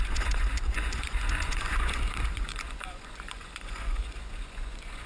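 Skis of a ski-bike hissing and swishing through deep powder snow, with wind rumbling on the microphone and scattered light knocks. It grows quieter about halfway through.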